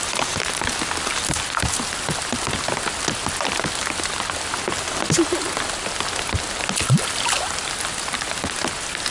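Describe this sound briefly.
Rain falling, with drops striking a surface close to the microphone.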